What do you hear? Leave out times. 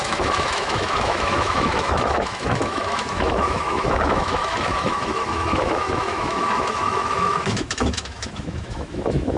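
A boat's motor running, with wind buffeting the microphone.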